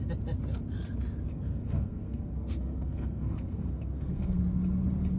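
Truck engine and road rumble heard from inside the cab while driving, a low steady noise; a steadier engine drone comes in about four seconds in, with a sharp click near the middle.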